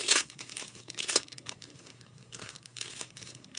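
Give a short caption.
Foil football-card pack wrappers being torn open and crinkled, with the cards inside handled and sorted, in irregular bursts of rustling and ripping.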